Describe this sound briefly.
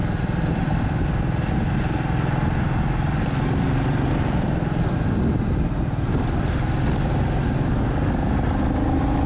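Royal Enfield Meteor 350's 349 cc single-cylinder engine and exhaust running steadily at cruising speed, heard from on the bike with road noise.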